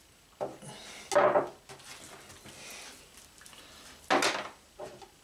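A metal baking sheet clattering on a wooden table as a knife and a raw pork roast are handled on it: a few sharp knocks, the loudest about a second in and again about four seconds in, with quieter handling noise between.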